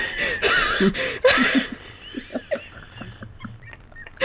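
Several people laughing hard with shrill squeals, loudest in the first two seconds, dying down, then breaking out again near the end.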